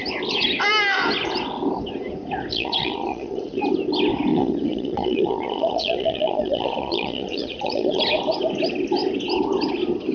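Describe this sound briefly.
Dawn bird chorus in the bush: many short calls and chirps over a steady low background.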